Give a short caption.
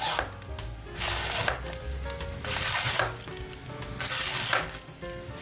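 Large kitchen knife chopping a head of cabbage into coarse strips on a wooden cutting board.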